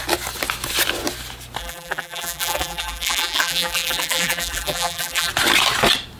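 Handling of thin white cardboard packaging: light scrapes, taps and rubbing as a small insert box is opened and a power adapter with its coiled cord is slid out. Louder clusters come about three seconds in and again near six seconds.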